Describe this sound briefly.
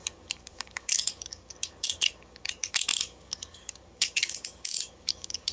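Mechanical slider fidget toy being slid back and forth by hand, its ball detents locking in with sharp metallic clicks that come in quick irregular clusters.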